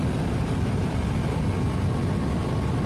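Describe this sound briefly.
Helicopter in flight, heard from inside the cabin: loud, steady rotor and turbine engine noise with a faint high whine running under it.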